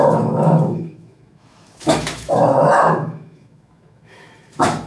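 A dog barking in two bouts about two seconds apart, with a single sharp slap near the end.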